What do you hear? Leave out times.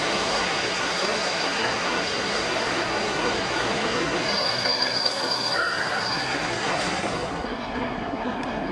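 New York City subway train running along a station platform, its wheels rumbling on the rails.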